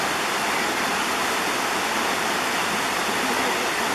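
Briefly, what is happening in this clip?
Shallow stream running steadily: an even, unbroken rush of flowing water.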